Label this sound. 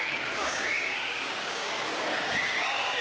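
RC car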